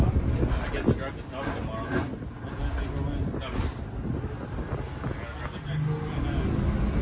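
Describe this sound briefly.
The 1978 Crown school bus's Detroit Diesel 6-71, a naturally aspirated two-stroke diesel, running under way at road speed, heard from inside the cabin with road and wind noise. Its low drone strengthens several times.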